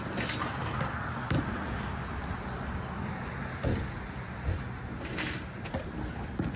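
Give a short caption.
Basketballs bouncing on a court: a dozen or so separate sharp thuds at uneven intervals, over a steady background hiss.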